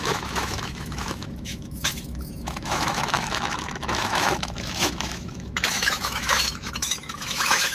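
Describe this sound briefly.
Miniature stainless-steel toy pots, bowls and cups, mixed with small plastic kitchen toys, clattering and clinking against one another in repeated bursts of sharp metallic jangling.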